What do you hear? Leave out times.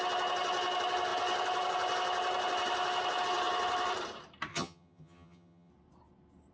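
Small metal lathe with a twist drill boring into an aluminium bar. After a click.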